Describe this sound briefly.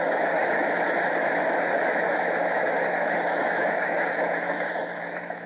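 Audience applause, steady.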